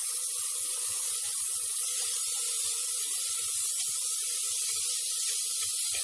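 Freshly washed green peas sizzling in hot ghee in an aluminium pressure cooker: a loud, steady hiss as the water on them flashes off as steam.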